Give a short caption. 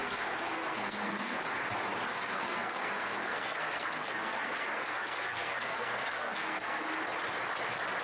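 Audience applauding steadily, the clapping of a whole room.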